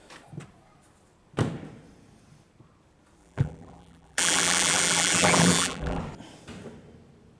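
A wheelbarrow wheel on a hinged bracket being swung by hand: two knocks as it pivots, then a loud rasping noise lasting about a second and a half, about four and a half seconds in.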